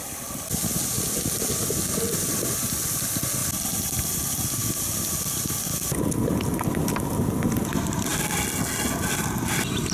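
Small wood campfire crackling, with scattered snaps and pops over a steady hiss. The pops come more often from about six seconds in.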